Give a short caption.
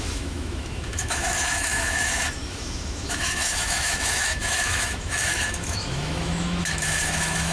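Bent-wire pan support scraping and rubbing against the stainless steel rim of a wood gas camp stove as it is moved by hand, in several bursts.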